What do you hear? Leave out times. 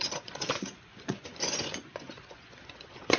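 Kyoritsu chainsaw being handled on a workbench: a string of plastic-and-metal clatters and rattles.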